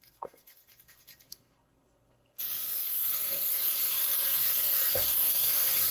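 Aerosol can of Baker's Joy non-stick baking spray hissing steadily as it coats a cake pan. The spray starts about two and a half seconds in, slowly grows louder over about four seconds, and a short knock comes near the end.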